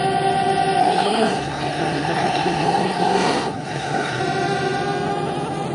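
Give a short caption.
DJI Mavic Air quadcopter's propellers whining in flight.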